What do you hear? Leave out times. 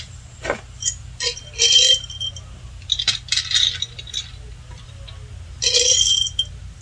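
Small plastic aroma beads rattling and clinking as they are scooped with a wooden stick and packed into a cookie cutter on a metal baking sheet, in a few short spells.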